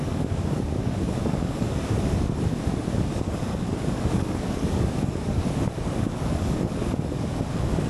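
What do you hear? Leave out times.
Steady wind noise buffeting the camera's microphone, mixed with the low rumble of tyres and road from a car driving at freeway speed.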